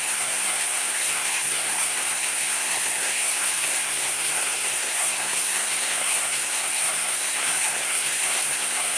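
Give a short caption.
Waterfall pouring steadily, a constant rush of falling water, with a steady high-pitched hiss over it.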